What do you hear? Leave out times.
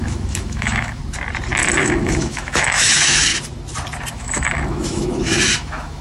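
Yarn and a sewing needle being pulled through a stuffed crocheted toy while embroidering: a few short, soft rustling, scraping strokes.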